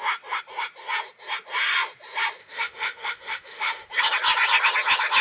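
Recorded wild sow in heat grunting in quick rhythmic pulses, about four to five a second, turning louder and faster about four seconds in; a sow's estrus call, played as a lure to draw boars.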